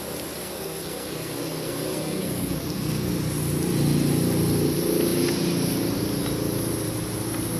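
A low engine rumble swells to its loudest about three and a half to five and a half seconds in and then slowly fades, over a steady high hiss.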